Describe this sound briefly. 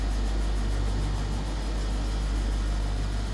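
Automatic copper-cup polishing machine running: its vertical electric motors and polishing spindles give a steady mechanical hum and whir.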